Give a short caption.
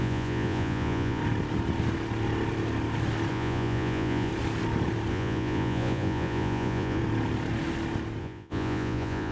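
A sailboat's motor running steadily under way, with wind and water noise.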